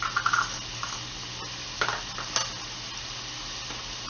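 Metal measuring spoons clinking and a plastic spice-jar cap being opened: a brief rattle early on, then two sharp clicks about two seconds in, over a steady low hum.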